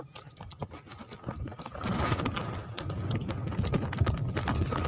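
Rapid, irregular clicks and rattles of a spinning reel and rod being handled for a cast, getting louder with a low rumble of handling noise from about two seconds in.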